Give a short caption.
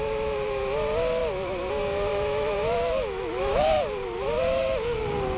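Electric motors and propellers of a 5-inch FPV freestyle quadcopter, heard from the action camera on board. A buzzing whine swings up and down in pitch with the throttle.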